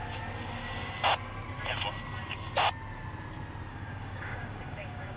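Federal Q2B mechanical fire-truck siren winding down, its pitch falling slowly over several seconds, heard at a distance over a steady low hum. Three short loud bursts cut in during the first three seconds.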